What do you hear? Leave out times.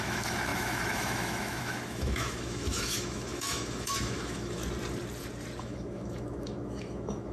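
Beef and arugula sizzling in a stainless steel frying pan while being stir-fried with a metal slotted spatula, with sharp clinks as the spatula strikes the pan.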